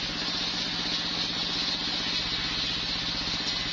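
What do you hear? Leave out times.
Stationary single-cylinder diesel engine running steadily, driving a table-mounted circular saw.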